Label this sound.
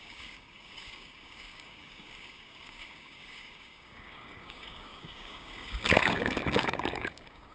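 ocean surf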